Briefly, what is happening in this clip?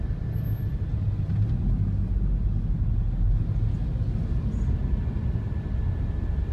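Steady low rumble of engine and road noise heard from inside a vehicle moving slowly in dense city traffic.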